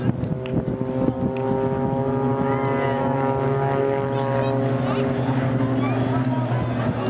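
Aerobatic display aircraft droning overhead in formation: a steady, pitched engine hum with a clear ladder of harmonics, with faint voices of onlookers near the end.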